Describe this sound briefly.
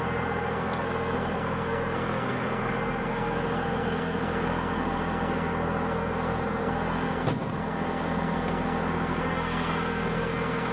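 Compact tractor's engine running steadily at a constant speed while it carries a loaded front-loader bucket of dirt.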